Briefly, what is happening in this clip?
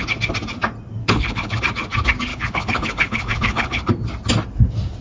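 Plastic spoon stirring a thick slime mixture of PVA glue and toothpaste in a glass bowl, scraping against the glass in fast, continuous strokes that stop and start a few times. A few single knocks fall between the stirring.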